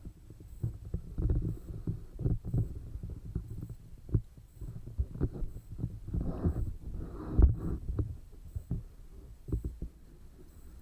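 Muffled underwater knocking and sloshing from an underwater camera being moved around inside a water drum, with irregular low thumps and a sharper knock about seven and a half seconds in.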